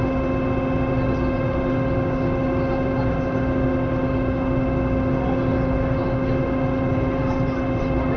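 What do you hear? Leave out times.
Passenger ferry's engine and onboard machinery running steadily while moored at the pier: a low rumble under a steady whining hum with several higher overtones.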